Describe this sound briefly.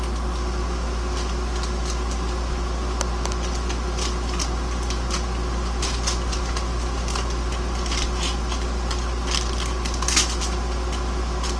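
A Weimaraner puppy chewing and flinging a crinkly bag.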